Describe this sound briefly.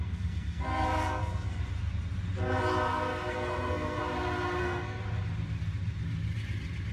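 Freight locomotive air horn sounding for the grade crossing.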